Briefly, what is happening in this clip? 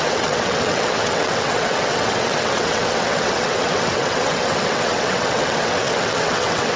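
Steady rushing of river water pouring over a small weir and its stones.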